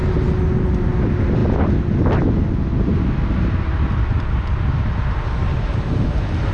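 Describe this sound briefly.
Wind buffeting the microphone with a steady rumble, over a steady background hum.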